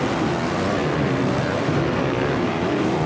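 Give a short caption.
Several motocross motorcycle engines running together on the track, heard as a continuous loud drone.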